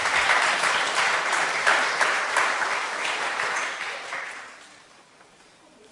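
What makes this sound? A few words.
audience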